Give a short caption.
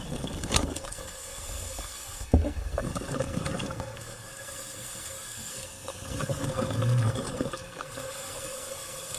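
A scuba diver breathing through a regulator underwater.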